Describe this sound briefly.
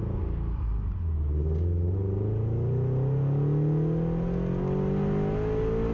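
Subaru BRZ's flat-four engine heard from inside the cabin.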